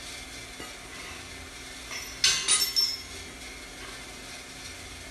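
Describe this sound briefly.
A steady mechanical hum runs throughout.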